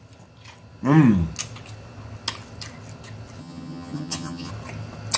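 A person chewing a mouthful of pork rib, with scattered wet mouth clicks, and a short falling hum about half a second in.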